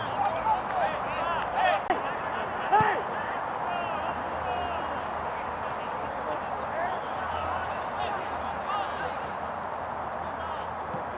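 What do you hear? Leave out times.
Players on a football pitch shouting short calls to each other over steady open-air background noise, with a few sharp thumps of the ball being kicked.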